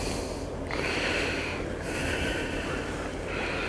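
A person's faint breathing close to the microphone: four soft breaths in and out, about one a second.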